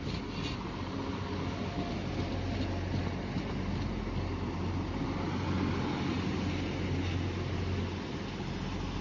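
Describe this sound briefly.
Diesel multiple-unit trains: a Class 175 running into the platform and standing with its diesel engines running.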